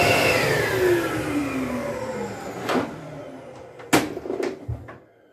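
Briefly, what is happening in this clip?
Samsung VW17H9090HC (VW9000) bagless canister vacuum cleaner running, its motor whine dropping in pitch, rising, dropping and rising again.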